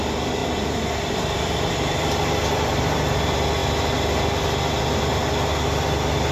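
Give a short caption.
Belt-driven electric flour mill (chakki) running and grinding grain, a steady loud hum and whirr with a grinding rush.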